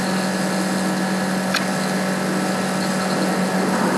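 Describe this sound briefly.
A steady low electrical hum over background hiss.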